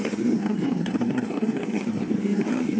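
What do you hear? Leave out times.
Yamaha Exciter 150 motorcycle engines running steadily.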